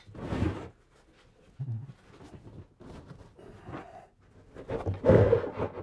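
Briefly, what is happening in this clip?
Scattered wooden thunks, knocks and scrapes of a large wooden staircase section being handled and shifted on a wooden workbench.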